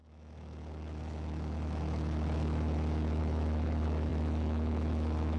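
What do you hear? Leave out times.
Light single-engine propeller airplane's piston engine running at takeoff power, a steady drone heard inside the cockpit.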